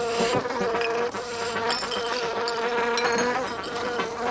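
Steady, insect-like buzzing drone in the film's soundtrack, a single held tone with scattered fine clicks beneath it.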